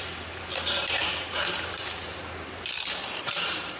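Quarter-inch ratchet clicking in short strokes as it tightens a piston ring compressor around a John Deere A piston, drawing the rings in. The clicks are sparse at first and come quicker and louder from about three seconds in.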